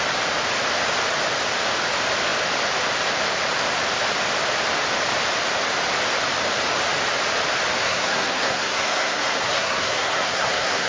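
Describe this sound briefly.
Heavy rain falling, a dense, steady hiss with no single drops standing out.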